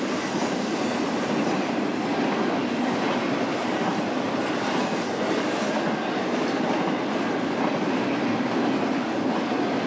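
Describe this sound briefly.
A BNSF intermodal freight train's cars rolling steadily past, wheels clattering over the rails in a continuous loud rumble with no horn or braking.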